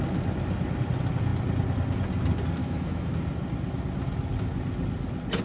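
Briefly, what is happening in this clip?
Interior running sound of a Nissan Diesel Space Arrow RA coach with an inline-six turbo diesel and torque-converter automatic, pulling away and accelerating.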